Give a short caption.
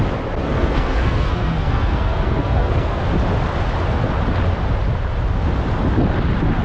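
Sea surf and wind buffeting the microphone: a steady rush of waves over a heavy low rumble.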